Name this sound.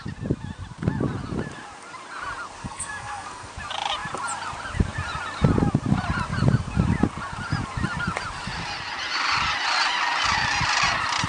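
geese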